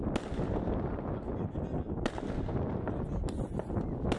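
Consumer fireworks going off: about four sharp bangs of small shells bursting, spread across a few seconds, over a continuous noisy background.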